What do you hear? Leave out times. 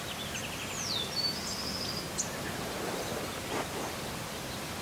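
Gould's wild turkey toms gobbling and calling faintly.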